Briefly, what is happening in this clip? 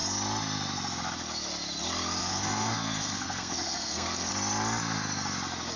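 Petrol brush cutter engine running hard while cutting standing wheat, its pitch swelling and falling over and over as the throttle and load change.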